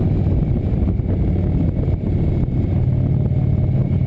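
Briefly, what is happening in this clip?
Cruiser motorcycle engine running steadily at road speed, heard from the rider's seat as a loud, low, even drone.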